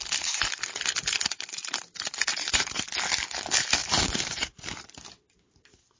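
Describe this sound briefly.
Foil trading-card pack being torn open.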